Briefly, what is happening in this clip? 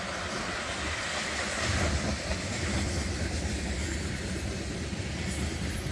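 Mixed freight train's cars rolling past close by: steady rumble of steel wheels on the rails.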